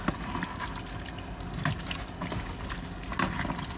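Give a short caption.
A spoon stirring a thick, wet mixture of ground beef, beans, corn and cheese in a glass mixing bowl.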